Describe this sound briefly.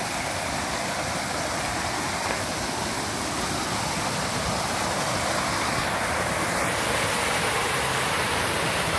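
Small woodland waterfall spilling over rock ledges into a pool: steady rushing water, growing louder as it is approached.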